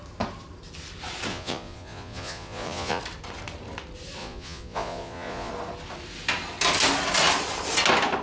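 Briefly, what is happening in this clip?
Irregular knocks, clatters and scrapes of a baker unloading a brick bread oven: hard-crusted loaves set down into plastic crates and metal loaf tins moved on the oven floor.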